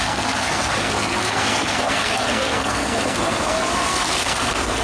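Shallow stream running over stones in a steady rush of water, with a brief swell of splashing about four seconds in and faint children's voices.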